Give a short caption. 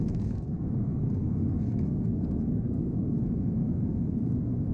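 Steady roar of an Airbus A350-900 airliner cabin in flight, a deep, even rush.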